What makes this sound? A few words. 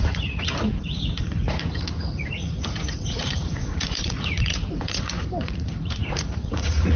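folding wagon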